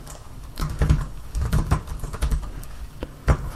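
Computer keyboard typing: a quick, irregular run of keystroke clicks as a word is typed.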